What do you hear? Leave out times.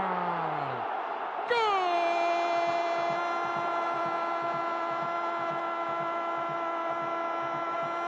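A Spanish-language TV commentator's drawn-out goal cry over stadium crowd noise.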